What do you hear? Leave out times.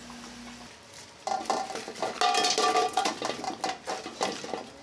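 A steady machine hum.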